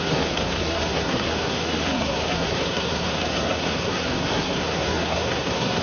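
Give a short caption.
Land Rover's engine idling steadily, heard close up from the front of the vehicle.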